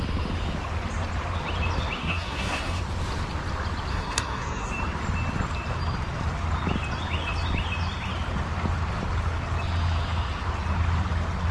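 Creek-side outdoor ambience: a steady low rumble with a hiss over it, and a songbird giving two short runs of quick chirps, about two seconds in and again about six and a half seconds in.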